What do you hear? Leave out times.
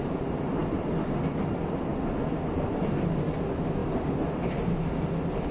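Electric train running along the line, heard from inside the front of the car: a steady rumble with a low motor hum, and faint clicks of the wheels over rail joints now and then.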